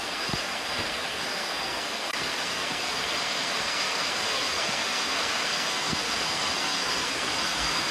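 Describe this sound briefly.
Kuang Si Falls' cascades: a steady rush of falling water that grows gradually louder.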